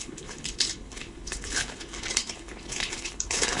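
Foil wrapper of a Yu-Gi-Oh booster pack being torn open and crinkled by hand, a run of irregular crackles.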